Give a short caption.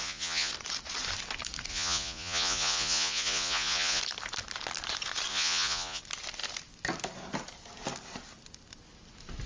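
Packaging crinkling and tearing as a haul parcel is unwrapped by hand, in several long stretches with short pauses.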